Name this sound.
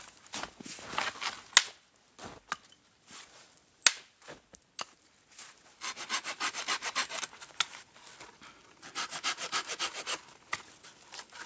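hand saw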